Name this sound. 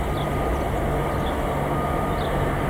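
bird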